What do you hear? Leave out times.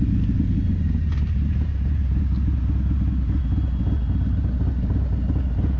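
Harley-Davidson Milwaukee-Eight V-twin with an S&S 475 cam, breathing through a Bassani mid-length 2-into-1 exhaust, running steadily at low revs as the bike slows and stops: a deep, low rumble.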